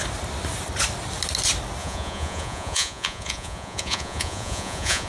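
Torque wrench ratcheting as it runs down engine mount bolts with a 17 mm socket, making a first pass at 35 ft-lb: short runs of quick metallic clicks, with one sharper single click about two and a half seconds in, over a low steady hum.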